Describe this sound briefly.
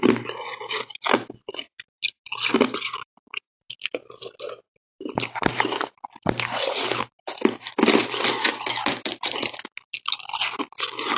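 Close-miked chewing of powdery freezer frost and crushed ice: rapid crisp crunches in bursts, with short pauses between mouthfuls.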